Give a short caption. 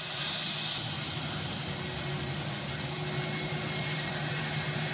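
Airbus A320-232's two IAE V2500 turbofan engines running at taxi power as the jet rolls past, a steady jet whine and hiss with a constant low hum.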